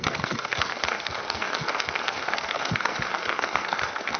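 Audience applauding, many hands clapping at once, starting suddenly and holding steady.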